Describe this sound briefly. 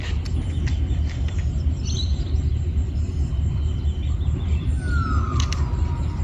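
Outdoor ambience.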